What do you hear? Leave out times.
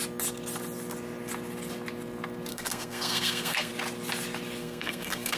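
Origami paper being handled and folded: short spells of rustling, sliding and creasing with small clicks of paper on the table, over a steady electrical hum.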